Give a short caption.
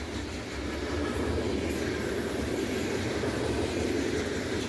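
Cars of a BNSF manifest freight train, covered hoppers, tank cars and boxcars, rolling past at track speed: a steady rumble of steel wheels on rail with a run of clicking over the rail joints, swelling and easing slightly as the cars go by.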